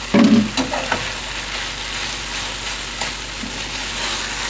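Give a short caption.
Beef strips and sliced vegetables sizzling in a frying pan while a spatula stirs and scrapes through them.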